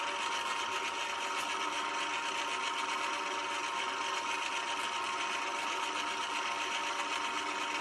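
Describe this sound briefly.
80 kg electric winch running with a steady whine.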